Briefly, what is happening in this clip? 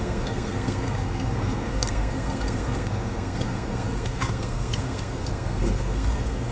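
Spoon and spatula clicking and tapping against a stainless steel saucepan while blueberries are mashed and stirred, a few scattered ticks at a time.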